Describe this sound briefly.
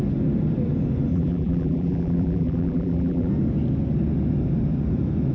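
Steady low roar inside a jet airliner's cabin at cruise: engine and airflow noise, even and unchanging throughout.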